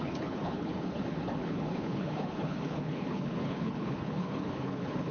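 Interior running noise of a Sydney Trains Waratah A set double-deck electric train underway: a steady low rumble.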